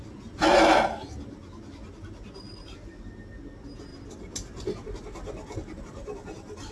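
Fingertip rubbing dried masking fluid off watercolour paper, making a faint, scratchy rubbing. A brief, much louder rush of noise comes about a second in.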